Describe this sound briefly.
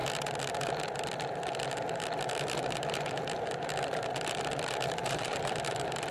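Steady rush of wind over a handlebar-mounted camera's microphone as a road bike is ridden fast on tarmac, with tyre noise underneath.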